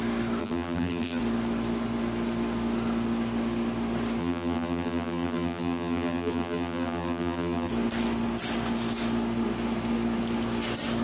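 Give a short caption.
Steady low hum of a running aquarium filter.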